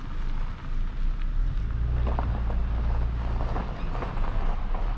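Low rumble of a car rolling slowly on a gravel road close by, with scattered crunching of gravel. The rumble grows louder about two seconds in.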